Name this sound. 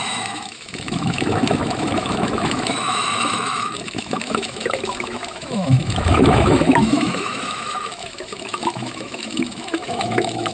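water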